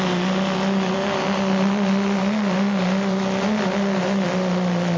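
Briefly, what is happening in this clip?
Dodge Ram's Cummins turbo-diesel inline-six at full throttle pulling a sled.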